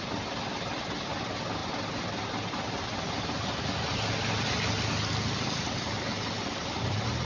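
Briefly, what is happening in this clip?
Diesel truck engines idling steadily in a queue of waiting trucks.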